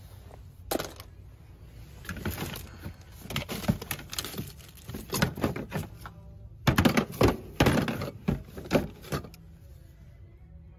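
Hard plastic plumbing fittings and pipe pieces clattering and knocking together as a hand rummages through them in a plastic bin. A single sharp knock comes about a second in, followed by bouts of quick clacks, the loudest about two-thirds of the way through.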